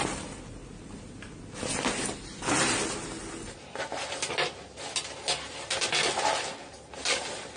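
Nylon backpack fabric rustling and rubbing as the bag is opened and turned over by hand, with several sharp clicks and knocks from its hardware against the table in the second half.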